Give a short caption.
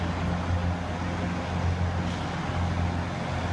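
Ice resurfacing machine running as it drives across the rink: a steady low engine hum with an even hiss over it.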